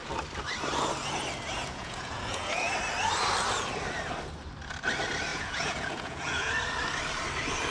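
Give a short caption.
Traxxas Maxx Slash RC short course truck driving on a 6S battery: its electric motor whines, rising and falling in pitch as the throttle is worked.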